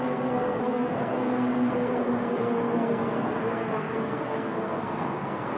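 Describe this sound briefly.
Airbus A380 jet engines running at taxi power as the aircraft rolls by: a steady rumble with a held whine that drifts slowly lower in pitch.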